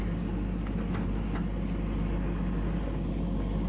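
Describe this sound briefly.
John Deere 60G compact excavator's diesel engine running steadily under load as the boom and bucket dig soil.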